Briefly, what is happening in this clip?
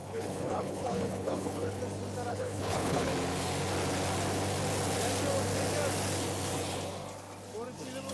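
Tornado electric fodder crusher (drabilka) grinding straw fed by hand into its hopper. A steady motor hum sits under a loud rushing grind that swells while straw is going in and eases briefly several times between armfuls.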